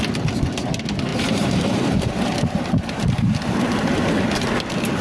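Rain and hailstones hitting the roof and windshield of a moving car, heard from inside the cabin: a steady hiss with many irregular sharp knocks and low thuds.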